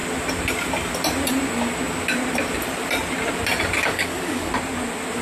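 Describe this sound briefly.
Spoons and forks clinking and scraping against ceramic plates as people eat: a dozen or so irregular light taps, over a low steady hum.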